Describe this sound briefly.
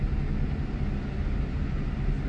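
Jet airliner landing, heard from the cabin: a steady engine and air rumble.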